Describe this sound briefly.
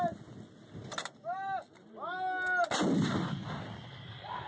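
M777 155 mm towed howitzer firing a single round.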